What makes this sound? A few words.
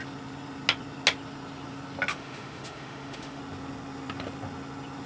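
hammer on anvil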